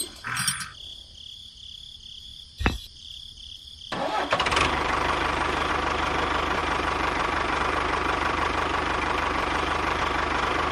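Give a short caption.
Engine sound for a toy tractor: a few sharp clicks as it starts.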